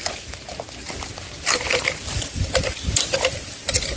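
A freshly landed mullet flopping on dry palm fronds and soil: a series of irregular slaps and rustles, the loudest nearly two seconds in.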